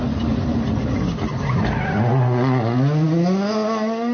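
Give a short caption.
Ford Puma Hybrid Rally1 WRC cars' 1.6-litre turbocharged four-cylinder engines accelerating hard out of hairpins, pitch climbing and dropping back at each gear change, over and over across several passes cut together. There are a few sharp pops among the shifts.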